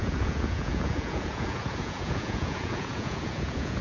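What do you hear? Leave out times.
Sea surf breaking and washing foam up the beach, a continuous rushing wash of water, with wind buffeting the microphone as a low rumble.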